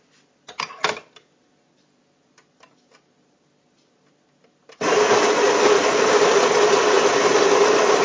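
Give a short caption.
Mahlkönig Vario Home burr grinder grinding a 15 g double-espresso dose into a portafilter.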